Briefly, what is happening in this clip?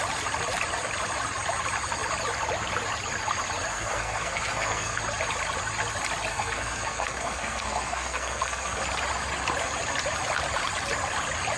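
Shallow river running steadily over rocks.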